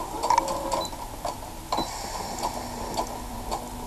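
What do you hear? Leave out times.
Small electric home sewing machine stitching fabric, the needle going up and down in a fast, even rhythm.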